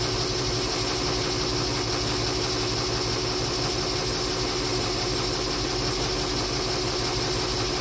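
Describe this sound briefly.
Embroidery machine stitching in the background, a steady mechanical hum with no change in pace.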